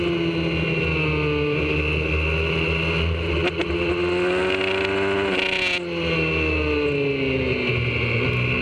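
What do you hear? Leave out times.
YCF 125cc four-stroke pit bike engine heard from on the bike at speed on a track, its pitch repeatedly rising as it accelerates and falling as it backs off for the corners.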